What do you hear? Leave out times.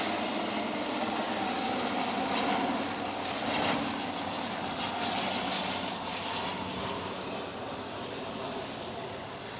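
Helicopter hovering low.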